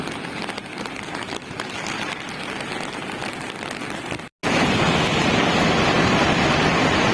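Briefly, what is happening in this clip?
Muddy floodwater torrent rushing over boulders: a loud, steady noise.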